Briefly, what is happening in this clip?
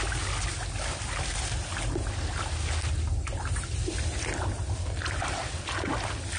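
Rice stalks and dry grass rustling as they are pushed aside by hand, with many small snaps and clicks scattered through it and a low rumble underneath.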